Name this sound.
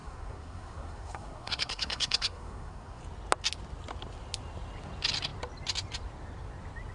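bird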